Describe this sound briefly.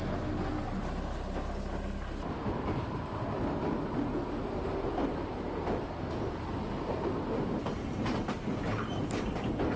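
Narrow-gauge passenger train running along the track, heard from an open carriage window.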